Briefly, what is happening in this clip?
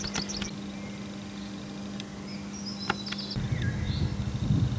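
Small birds chirping in short, quick phrases over a steady low hum.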